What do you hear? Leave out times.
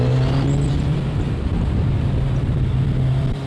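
Motorcycle engine heard from the rider's seat, the revs climbing and falling several times as the bike works up the winding road.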